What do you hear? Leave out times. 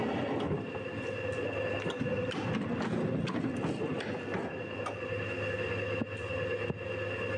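Guillotine paper cutter running: a steady machine hum, with frequent short clacks and rustles as stacks of paper are knocked together and slid across the metal table.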